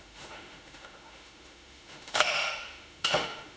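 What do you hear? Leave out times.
A small kitchen knife cutting and prying around a lobster's head shell on a wooden cutting board: irregular short scrapes and clicks of blade on shell and board.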